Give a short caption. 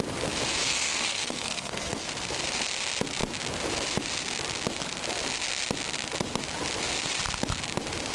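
Fireworks display: continuous dense crackling with many sharp bangs going off throughout.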